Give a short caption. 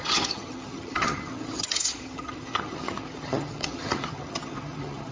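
Small hard objects being handled, a scattering of light clicks and taps with a few sharper clinks.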